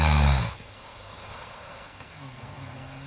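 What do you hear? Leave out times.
A sleeping man snoring.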